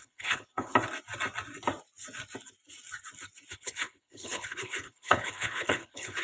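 Pestle grinding chilies, salt and sugar against a clay mortar (cobek), in short, rough, repeated strokes: sambal being crushed by hand.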